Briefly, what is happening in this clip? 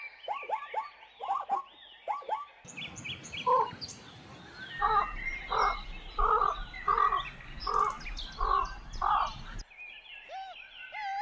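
Birds calling, in several short cuts. First comes twittering.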